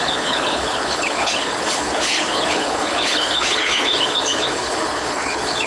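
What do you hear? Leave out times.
Jet airliner's engines heard as a steady noise that fades as the plane climbs away after takeoff, while small birds chirp.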